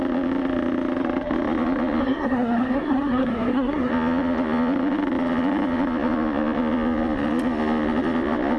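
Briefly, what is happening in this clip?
Yamaha YZ85 two-stroke dirt bike engine being ridden. Its pitch rises and falls with the throttle.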